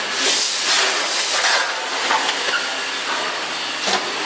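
Automatic feed-bagging machine with a four-head weigher running: a steady mechanical noise broken by short sharp bursts several times.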